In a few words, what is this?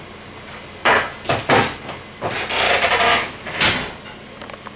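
cane tapping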